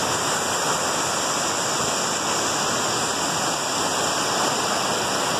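Water rushing steadily down a broad natural rock-slide waterfall, white water pouring over smooth rock slabs in shallow rapids.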